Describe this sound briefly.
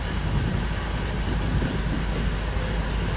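ST44 (M62 "Gagarin") diesel locomotive's two-stroke V12 engine running under load as it pulls a freight train past, growing louder as it approaches.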